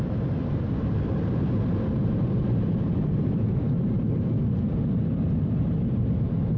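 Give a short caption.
Belanger air-cannon car wash dryers blowing on the truck, heard from inside the cab: a loud, steady, low rush of air.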